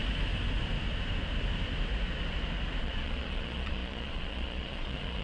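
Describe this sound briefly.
Virgin Voyager diesel-electric trains running through on the main line: a steady diesel drone with rail noise.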